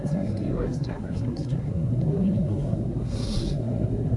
neoscenes: on a red couch
Tempe, AZ, USA, 20 January